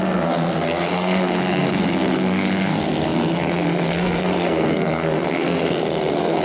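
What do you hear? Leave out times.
Several 150 cc dirt-track kart engines racing together, their pitch rising and falling as the karts accelerate and lift off through the corners.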